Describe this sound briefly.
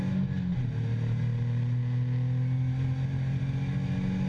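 A 2003 Nissan 350Z's 3.5-litre V6, heard from inside the cabin, running hard at racing pace. Its note rises in pitch several times and drops back sharply between the rises, as the car accelerates and shifts up through the gears.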